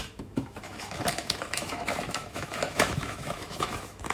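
A string of irregular light clicks and taps, small objects being handled close by.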